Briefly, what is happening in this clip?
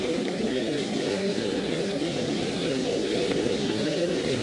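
Steady wind and road noise of a car travelling at expressway speed, heard through a dash-mounted action camera's microphone.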